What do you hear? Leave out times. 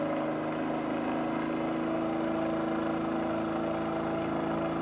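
Bedini-style pulse motor driving a small AC generator, running as a steady hum of several tones that creeps slowly up in pitch as the generator gathers speed.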